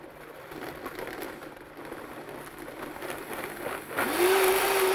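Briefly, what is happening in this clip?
High-powered countertop blender puréeing a thick sauce.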